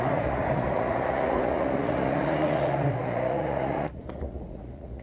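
4x4 off-roader's engine revving under load as it ploughs through deep mud, its pitch climbing over about three seconds; the sound cuts off abruptly about four seconds in, leaving quieter outdoor noise.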